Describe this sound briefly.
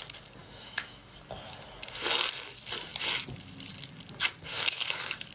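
Close-miked slurping, sucking and chewing as razor clams are sucked out of their shells and eaten. The sounds come in irregular wet bursts.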